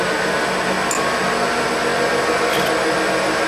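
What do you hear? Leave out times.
Bridgeport milling machine running as a 1/4-inch four-flute end mill plunges into steel plate: a steady cutting noise with a faint high whine and a couple of light clicks.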